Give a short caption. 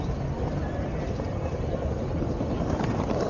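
City street ambience: a steady rumble of passing traffic.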